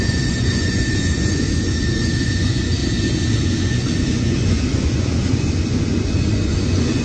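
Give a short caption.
Freight train tank cars rolling past: a steady rumble of steel wheels on rail with a few sharp clicks.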